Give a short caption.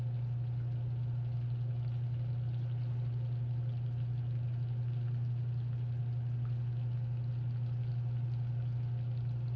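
Breaded patties shallow-frying in oil in a stainless steel pan, a steady sizzle and bubbling, under a loud steady low hum.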